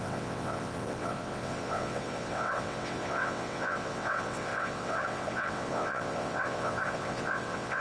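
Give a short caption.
A flock of geese honking faintly.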